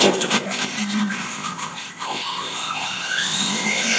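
R/C monster truck landing off the jump ramps with a few sharp knocks and clatter, then its electric motor and gears whining and rising steadily in pitch as it speeds up from about halfway through.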